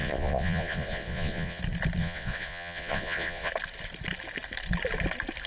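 Water sound picked up by a camera held underwater: a steady low rumble of moving water with many scattered sharp clicks and crackles.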